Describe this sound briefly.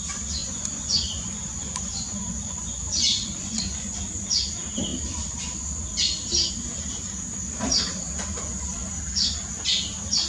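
Steady high-pitched insect drone.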